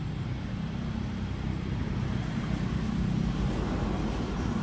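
A steady low rumble with a hiss over it, swelling a little past the middle and easing off near the end.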